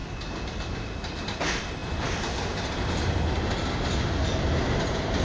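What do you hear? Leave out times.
R160A subway train pulling into an elevated station and braking to a stop.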